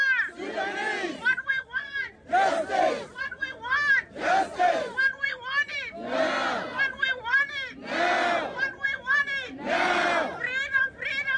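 Protest chanting in call and response: a leader calls each line through a megaphone and the crowd shouts it back, the exchange repeating about every two seconds.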